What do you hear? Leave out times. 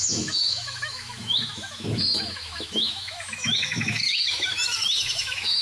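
Birdsong: a small bird chirping and twittering in quick high trills, phrase after phrase with short gaps, all through.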